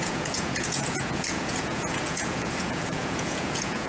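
A deck of tarot cards shuffled by hand: crisp, short snaps of cards sliding and striking against each other, about three or four a second.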